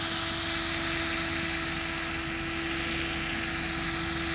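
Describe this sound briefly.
Align T-Rex 500 electric radio-controlled helicopter in flight: a steady whine from its motor and spinning rotors.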